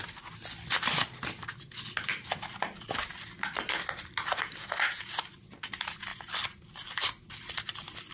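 Cardboard backing card of a toy car's blister pack being torn open by hand, the plastic blister crinkling as it is worked loose: a quick, irregular run of ripping and crackling noises.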